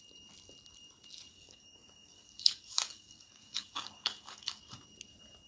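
Close-miked chewing and crunching of smoked duck and rice: quiet at first, then sharp crunches several times a second from a little under two and a half seconds in.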